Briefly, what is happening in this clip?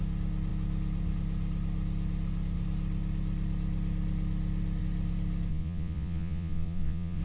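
Toyota Esquire (80-series, early) exhaust through its stock muffler, the engine idling steadily.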